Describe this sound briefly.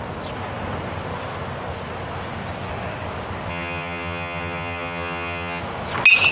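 Baseball bat striking pitched balls.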